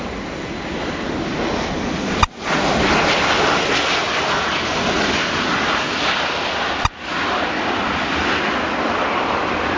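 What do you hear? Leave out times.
Jet engine roar from an Alitalia Boeing 777 rolling along the runway.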